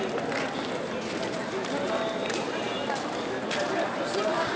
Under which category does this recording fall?
Soundscapes > Urban